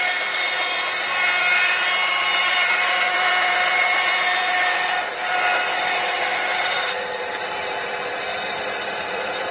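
Benchtop band saw running and cutting through an old kitchen knife's handle, a steady rasping hiss over the motor's hum. The sound eases a little about seven seconds in.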